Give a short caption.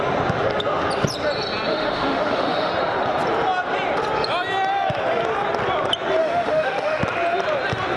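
Gym game sound at a basketball game: a crowd chattering, a basketball bouncing on the hardwood, and a few brief high squeaks of sneakers on the court.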